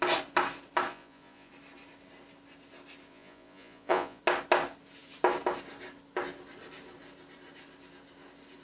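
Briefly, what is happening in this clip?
Handwriting.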